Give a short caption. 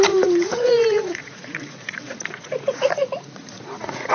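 A dog whining.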